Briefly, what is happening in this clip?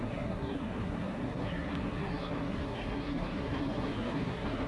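Distant steam train approaching.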